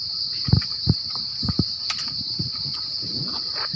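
Steady, high-pitched drone of insects, with a few short light knocks and scrapes from a knife blade cleaning the base of a freshly picked wild mushroom.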